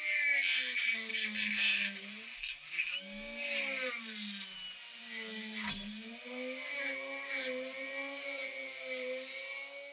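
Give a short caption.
Wet metal bayonet parts clicking and knocking as they are lifted out of a plastic tub of rust remover.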